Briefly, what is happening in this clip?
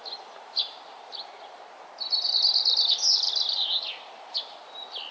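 Small birds chirping in short, irregular bursts over a steady background hum.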